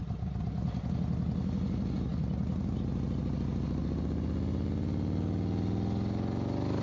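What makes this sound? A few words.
motorcycle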